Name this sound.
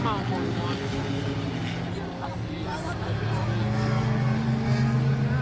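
race car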